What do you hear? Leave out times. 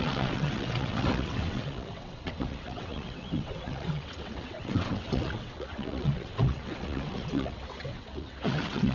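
Wind buffeting the microphone and choppy water slapping around a small fishing boat, in uneven gusts.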